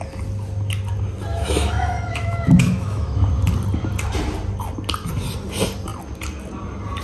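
A person chewing and biting mutton and rice close to the microphone, with irregular wet mouth clicks and smacks. A louder thud comes about two and a half seconds in.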